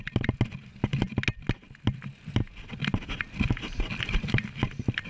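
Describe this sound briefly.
Mountain bike ridden over a rough dirt trail, with a dense, irregular clatter of knocks and rattles from the bike and its mounts jolting over bumps.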